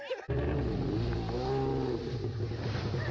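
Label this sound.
RC jet ski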